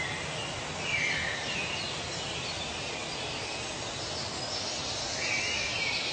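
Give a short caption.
Nature soundscape.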